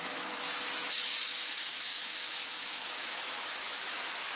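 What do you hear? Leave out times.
Abrasive blast nozzle hissing steadily as medium-grit glass media is shot-blasted against a car body shell.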